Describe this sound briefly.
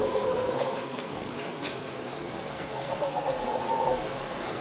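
Mantled howler monkeys roaring in long swells that rise and fall, over a steady insect buzz.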